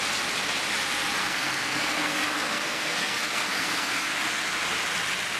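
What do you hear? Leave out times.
Steady hiss of traffic and tyres on a wet, slushy street.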